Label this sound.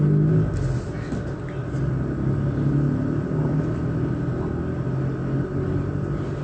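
vehicle engine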